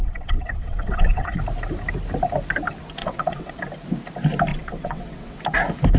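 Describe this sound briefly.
Kayak paddling.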